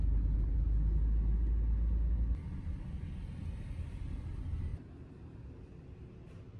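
Low, steady rumble of road traffic, with a heavy truck passing. It drops abruptly about two seconds in, and again about four and a half seconds in, to a quieter outdoor hush.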